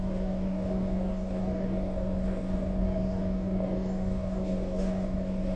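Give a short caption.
Singapore MRT train running, heard from inside the passenger car: a steady hum and constant low rumble.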